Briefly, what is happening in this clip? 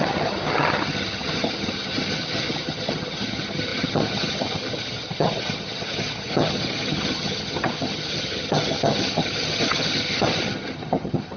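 Ground firework fountain hissing steadily with sharp pops and crackles throughout.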